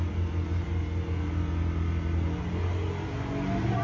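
Steady low hum of a small electric motor with a faint hiss, unchanging throughout.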